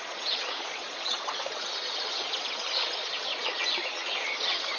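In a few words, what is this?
bird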